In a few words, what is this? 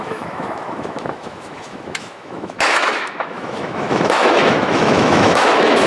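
BB gun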